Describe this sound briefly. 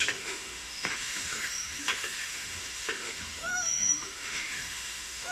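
Meatballs and onions sizzling in a metal pot over a charcoal fire as they are stirred.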